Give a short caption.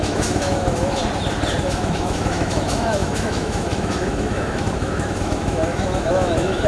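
Indistinct chatter of many people talking at once over a steady low hum.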